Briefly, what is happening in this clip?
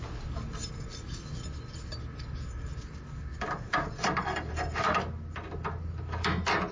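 A small bent piece of sheet steel is handled and pressed against the car's A-pillar sheet metal.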